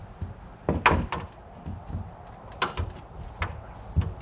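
A hammer knocking on a T1-11 plywood siding panel as it is fitted to the wall: about six irregular knocks, the loudest about a second in.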